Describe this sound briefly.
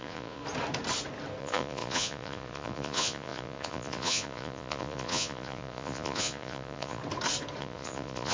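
Automatic gyoza-forming machine running.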